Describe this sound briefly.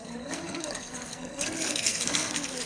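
Brushed 550 electric motor and gear drive of an MST CFX-W 1/10 RC rock crawler whining, the pitch rising and falling with the throttle as it crawls over rock, with scattered clicks and scrapes of tyres and chassis on stone.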